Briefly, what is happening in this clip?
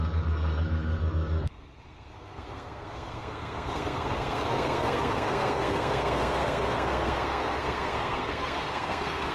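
Diesel train engine droning steadily as railcars move through the station.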